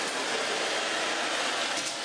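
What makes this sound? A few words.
vacuum cleaner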